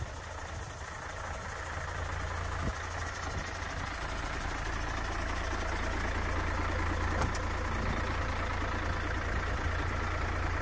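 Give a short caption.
Mercedes-Benz Actros 1840 LS truck's diesel engine idling steadily.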